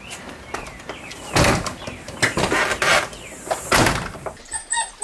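Front entrance door being handled and shut, with two loud thuds about a second and a half and four seconds in and smaller knocks between them. Near the end a golden retriever puppy starts whimpering in short, high cries.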